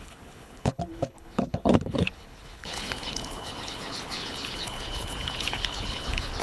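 Cats chewing and picking at boiled carp right next to the microphone. A cluster of sharp chewing clicks and knocks against the plate comes a second or two in, then softer eating noises over a steady hiss.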